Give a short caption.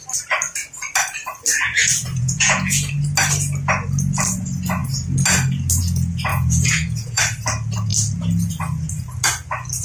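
Metal spoon clinking and scraping against a ceramic plate while instant noodles are stirred, in many irregular short clicks.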